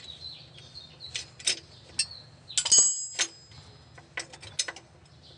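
Steel hand tools clinking and knocking against the metal underside of the vehicle's transmission. It is a scattered series of sharp clanks, and the loudest, about two and a half seconds in, rings briefly. A steady low hum runs underneath.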